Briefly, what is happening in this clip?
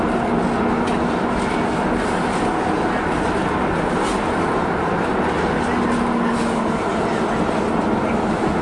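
Milan M5 driverless metro train running through a tunnel, heard from inside the car: a steady rumble of wheels on rail with a low humming tone from the drive.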